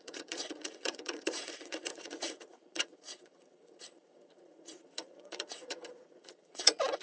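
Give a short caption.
Hand tools on a race car's clutch assembly: bursts of rapid metal clicking and clattering with short pauses between them.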